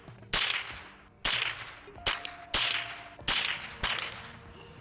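A scoped rifle fired six times in quick, uneven succession, each shot a sharp crack with a fading echo.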